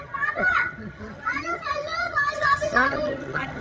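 A young child's high voice talking and calling out in short phrases.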